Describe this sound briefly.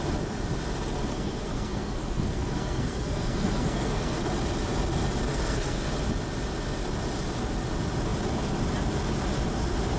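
Steady rumble of a vehicle driving along a gravel road: tyre and wind noise that runs on evenly without breaks.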